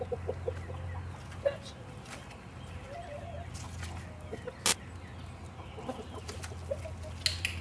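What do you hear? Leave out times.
Domestic chickens clucking at intervals.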